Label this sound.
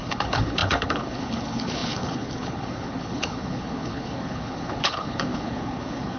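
food container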